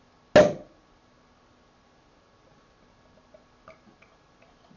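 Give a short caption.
Cork being worked out of a corked beer bottle: a few small creaks and clicks.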